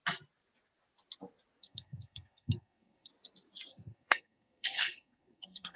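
A computer mouse clicking: a dozen or so faint, irregular clicks, a few with soft low knocks, as on-screen pen and eraser tools are picked.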